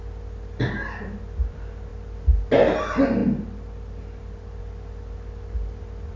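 A person coughing twice: a short cough about half a second in, then a longer, louder one about two and a half seconds in. A faint steady hum runs underneath.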